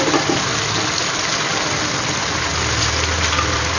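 Vermicelli bubbling and sizzling in ghee and water in an aluminium wok over high heat, a steady hiss of boiling. The last of the water is nearly gone, and the noodles are starting to fry. A faint low hum comes in partway through.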